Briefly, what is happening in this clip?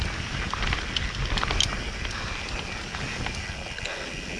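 Mountain bike rolling down a dirt trail: wind rumble on the microphone and tyre noise on dirt, broken by frequent short knocks and rattles as the bike goes over roots and rocks.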